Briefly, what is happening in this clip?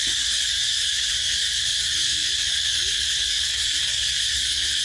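Cicada calling: one steady, unbroken high-pitched buzz.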